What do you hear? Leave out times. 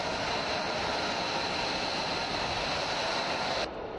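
F-35 Lightning II's single F135 turbofan engine running at taxi power: a steady jet rush with a high whine on top.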